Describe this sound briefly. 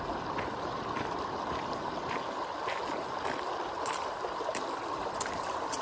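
Steady rush of a shallow mountain stream.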